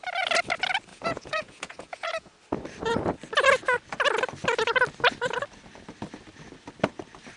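Repeated high-pitched squeaky animal calls, coming in short clusters of quick chirps throughout.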